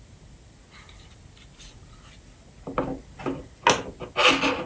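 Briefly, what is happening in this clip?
Hands handling a small aluminium LED light panel on a wooden tabletop.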